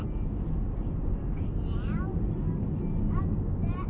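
Steady low road and engine rumble heard inside a moving vehicle's cabin, with brief voice sounds about halfway through and again near the end.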